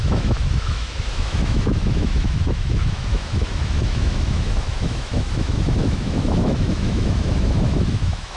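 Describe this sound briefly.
Wind buffeting the microphone with rustling leaves.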